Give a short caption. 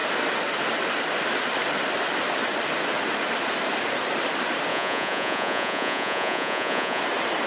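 Waterfall cascading down rock ledges: a steady rush of falling water.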